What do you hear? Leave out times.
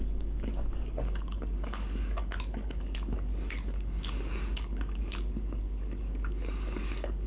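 A person chewing a soft meat-and-barley-filled pastry pocket close to the microphone: a long run of wet clicks and smacks from the mouth.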